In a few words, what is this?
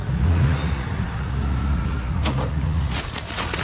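plastic bag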